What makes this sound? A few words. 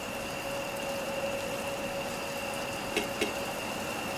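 rain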